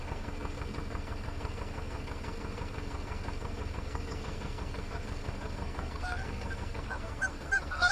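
Narrowboat engine running steadily, and from about six seconds in Canada geese honking, a run of short repeated calls.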